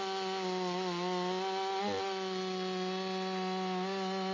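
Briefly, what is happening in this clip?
Husqvarna 181SE two-stroke chainsaw idling with a rapid, even patter.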